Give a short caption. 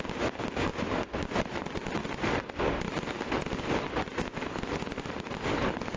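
Fireworks display with shells bursting one after another in a dense, unbroken run of bangs and crackles.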